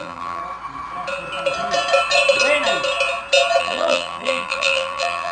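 Cattle bells clanging irregularly as the young bulls move about, starting about a second in.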